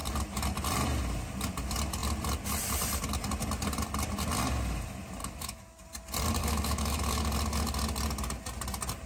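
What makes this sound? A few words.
car engine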